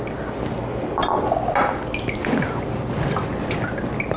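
Orange juice trickling and dripping through a fine wire mesh strainer into a glass measuring cup, faint, with a couple of light clinks a little after a second in.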